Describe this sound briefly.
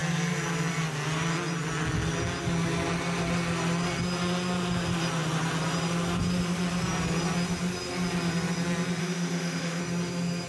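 A small quadcopter's electric motors and propellers buzz steadily in flight.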